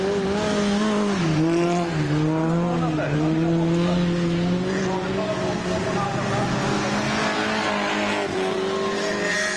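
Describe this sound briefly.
Folkrace cars' engines running hard on a gravel track, their pitch rising and falling continually as the drivers rev up and lift off.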